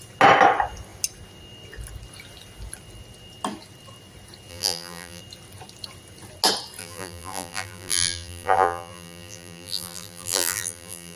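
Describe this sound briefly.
Metal spoon stirring a thin, watery rava dosa batter in a glass bowl: irregular clinks of the spoon against the glass among soft wet sloshing.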